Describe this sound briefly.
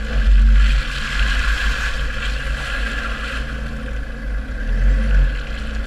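Land Rover Freelander 2 SD4 diesel driving over a dirt off-road track, heard from a camera mounted outside on the front wing, with gusting wind rumble on the microphone.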